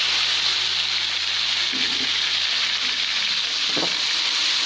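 Sliced tomatoes frying in hot oil in a wok: a steady sizzling hiss, with a metal spatula stirring them.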